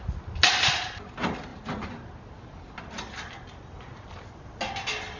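Sheet-metal panels of an air conditioner's outdoor condensing unit being handled and set down, rattling and clattering in several short bursts, the loudest about a second in.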